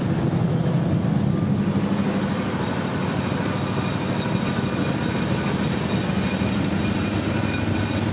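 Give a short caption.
Perkins diesel engine of an FG Wilson generator set running steadily at constant governed speed.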